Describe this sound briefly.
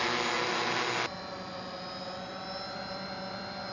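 Electric quadcopter motors and propellers buzzing steadily as a DJI F450 quadcopter hovers.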